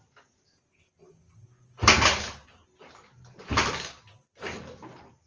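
Honda CB motorcycle engine with a replacement GL-series crankshaft being kick-started: three kicks, each a short burst as the engine turns over, without it catching and running.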